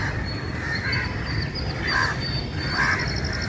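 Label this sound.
crow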